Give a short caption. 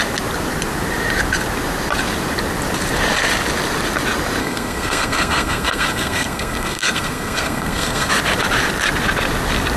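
A knife scraping and tapping on a carved wooden plate as grilled vegetables are slid off a skewer and bread is set down: scattered irregular clicks and scrapes.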